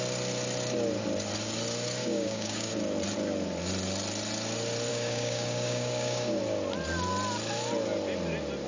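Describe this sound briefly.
A 4x4's engine revving hard and held at high revs as it ploughs through deep muddy water, with water churning and splashing.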